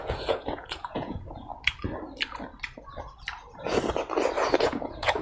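Close-miked eating sounds of hand-eating rice with pork curry: sharp wet clicks and squishes as fingers knead the rice and curry, then a mouthful taken and chewed. The densest, wettest sounds come about four seconds in.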